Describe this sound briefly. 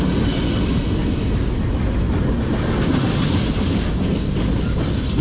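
Freight cars of a manifest train, tank cars and open hoppers, rolling past close by: a steady, loud rumble and clatter of steel wheels on rail.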